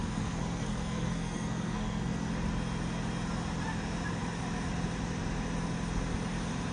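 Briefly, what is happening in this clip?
Diesel engines of mobile hydraulic (hydra) cranes running steadily, a constant low engine hum with no revving or change in pitch.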